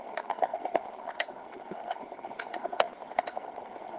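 Chopped cashews frying in coconut oil in a cast-iron skillet: a faint crackle of small pops, with light clinks and scrapes as a spatula stirs them in the pan.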